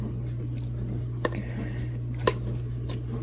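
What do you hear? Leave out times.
A few light clicks and soft scraping of a spatula against a mixing bowl as thick pudding filling is scraped out into a pie shell.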